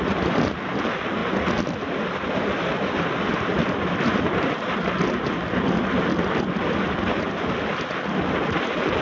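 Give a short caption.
Wind rushing over the microphone of a handlebar-mounted camera on a road bike at speed, with road and tyre noise underneath.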